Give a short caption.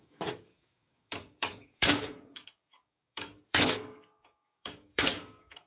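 Sharp metal taps and clicks, about a dozen at irregular spacing, each with a brief high ring, as a screwdriver works against the Bendix drive of a Paris Rhone starter held in a bench vise.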